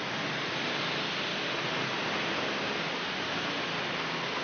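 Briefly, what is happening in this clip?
Go-kart engines running around an indoor track, merging into a continuous, echoing din that swells and eases a little as karts pass.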